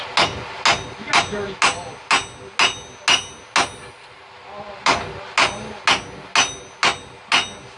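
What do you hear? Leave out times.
Hand forging.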